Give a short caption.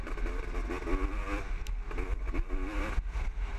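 A 1996 Honda CR500, a 500cc single-cylinder two-stroke motocross bike, racing with a helmet-mounted microphone. The engine revs rise and fall over and over as the throttle opens and shuts through the corners and straights. Heavy wind rumble runs underneath throughout.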